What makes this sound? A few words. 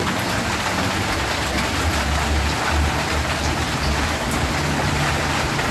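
rain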